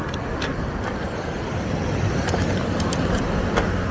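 Steady low rumble of wind and road noise from riding an electric scooter across a city street, with a few faint light clicks.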